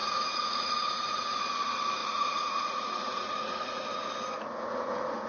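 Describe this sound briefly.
Bandsaw running and cutting freehand through a block of timber for a scarf joint: a steady whine of several held tones over a hiss.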